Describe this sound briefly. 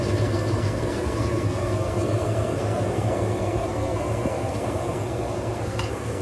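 A motor's steady low hum with an even rushing noise, unchanging throughout.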